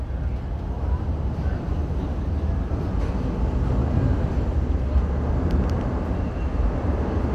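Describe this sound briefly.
Elevated subway train on the steel El structure, most likely the Market-Frankford Line.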